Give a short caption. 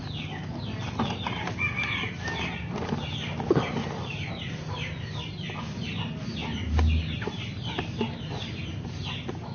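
Chickens clucking and peeping faintly, a quick run of short, high, falling chirps throughout, with a few faint clicks.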